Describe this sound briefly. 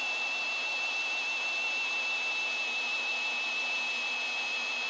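Kobalt cordless hammer drill motor whining steadily as it bores a large wood auger bit into a log.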